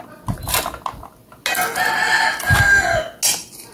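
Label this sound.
mussel shells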